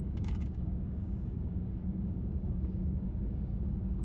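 Steady low road and engine rumble inside a moving car's cabin, with a short crackle about half a second in.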